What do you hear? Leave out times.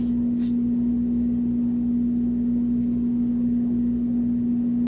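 A steady low hum, one unchanging tone.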